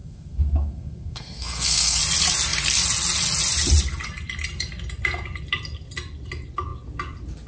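Bathroom washbasin tap turned on, its water stream running into a ceramic basin for about two and a half seconds before it is shut off abruptly. A few faint ticks follow.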